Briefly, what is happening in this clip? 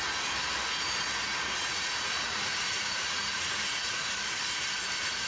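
Union Pacific diesel freight train passing.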